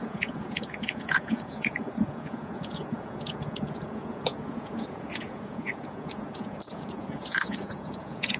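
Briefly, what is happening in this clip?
A puppy chewing and gnawing on a small pebble: faint, irregular clicks and crunches of teeth on stone.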